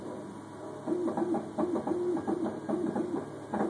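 Stratasys uPrint 3D printer's print-head motors running through a rapid series of short moves while printing. After a low steady hum, from about a second in comes a quick run of brief whirs that rise and fall in pitch, with light clicks between them.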